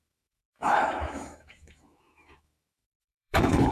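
A short breathy exhale about a second in, then sharp metal clinks near the end as a T-handle spark plug wrench is turned on a Ryobi two-stroke trimmer engine to take the plug out.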